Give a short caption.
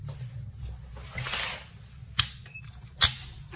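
A sliding window being pushed open by hand.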